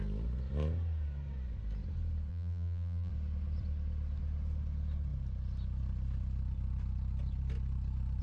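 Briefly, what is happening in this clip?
Peugeot 106 GTI's engine running unevenly after years of standing, just jump-started, and kept on the throttle so it won't stall; the revs rise and fall throughout. Scattered clunks and rattles can be heard as the car rolls over rough ground.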